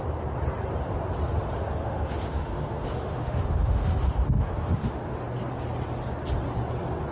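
Hunter Key Biscayne ceiling fans running on high speed, giving a steady low hum and air rush, under a steady high-pitched cricket trill. A few low thumps come about three and a half to four and a half seconds in.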